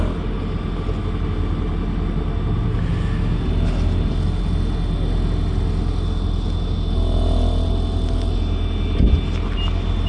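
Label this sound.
ice scraper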